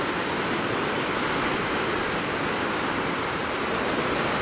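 Ocean surf breaking on rocks, heard as a steady, even wash with no single wave standing out.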